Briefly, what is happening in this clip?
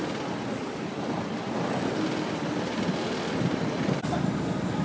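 Motorboat engine running steadily under way, with water rushing past the hull and wind on the microphone.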